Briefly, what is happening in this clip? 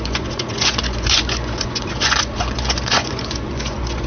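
Foil wrapper of a Chronicles Football trading card pack crinkling and crackling as it is torn open by hand, in short irregular bursts several times, over a steady low hum.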